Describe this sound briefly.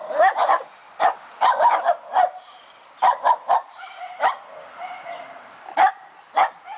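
Fox terriers barking and yipping in short, high-pitched bursts, often several quick barks in a row, over and over.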